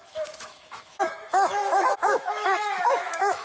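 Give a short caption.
Hounds barking treed.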